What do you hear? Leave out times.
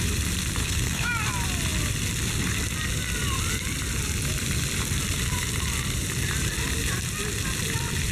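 Splash-pad fountain jets spraying and splattering onto wet pavement, a steady hiss.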